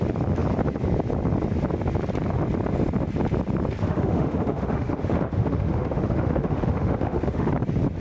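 Wind buffeting the microphone on a moving motorbike, a steady loud rush with road and engine noise underneath.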